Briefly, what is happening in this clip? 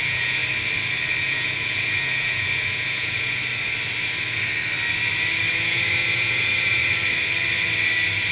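Polaris Indy snowmobile's two-stroke engine running at a steady trail-riding speed, with an even, unbroken drone and a steady high whine over it.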